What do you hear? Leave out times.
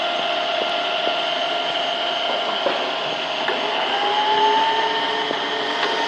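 ZAY7045FG geared-head milling and drilling machine running with its spindle power feed in use: a steady motor hum and gear whine.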